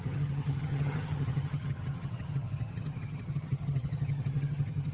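Honda Vario 150 scooter's single-cylinder engine, bored up with a 59 mm piston, idling steadily through a CLD Racing C3 round slip-on exhaust, giving an even, rapid exhaust pulse.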